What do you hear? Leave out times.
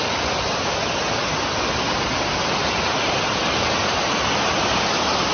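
River water rushing past, a steady unbroken noise of flowing water.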